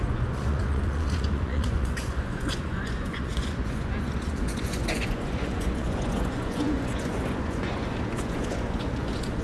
Atmosphere, Karl-Marx-Allee, Berlin, Germany - Karl Marx Allee atmosphere
Karl Marx Allee is the showcase avenue of the DDR with a grand architectural conception meant to display the success of the state and socialist ideas. Today the street is under repair. Traffic lanes have been blocked off by lines of temporary red and white plastic barriers, cycle tracks have been enlarged during covid lockdowns and noticeably less traffic is flowing, passing in groups regulated by nearby traffic lights. It is surprisingly quiet, but the openness allows sound, particularly from Alexanderplatz, to fill the space. Three people sit on a bench under the straight rows of trees. A elderly women with a frame moves past in the leafy shade.
Deutschland, 9 September 2021